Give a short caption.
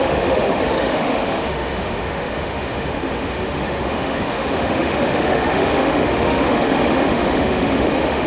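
A freight train of tank wagons, hauled by an EWS Class 66 diesel locomotive, passing through the station. Its wheels rumble steadily on the rails, the sound swelling and easing as the wagons go by.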